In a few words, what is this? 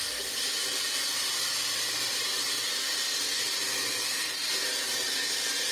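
power saw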